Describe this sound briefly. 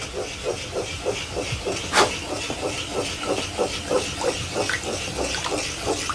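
A brush working liquid glaze in a pot and onto an unfired raku tea bowl.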